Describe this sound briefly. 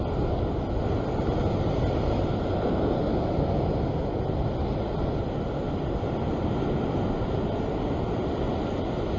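Steady rush of ocean surf breaking and washing around sea rocks, mixed with wind noise.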